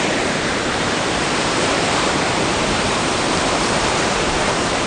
Big waves, sound of the waves
Zoom H4n+Rode NT4(soundmap 20120711-12 )